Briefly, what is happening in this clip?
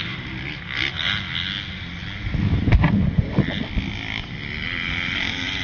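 ATV (quad) engine idling nearby, revving up and down in pitch a few times, with several sharp knocks against the camera.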